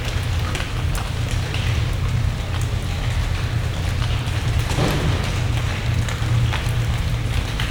berlin, friedelstraße: backyard window - the city, the country & me: backyard window
stoned tourist party people, neighbour complains about noise, raindrops hitting leaves, strange unidentified "machine" noise
the city, the country & me: july 19, 2012
99 facets of rain